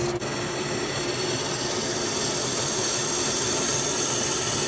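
Wood lathe running with a turning tool cutting into the spinning black walnut blank: a steady hiss of cutting over the machine's hum, with a brief drop about half a second in.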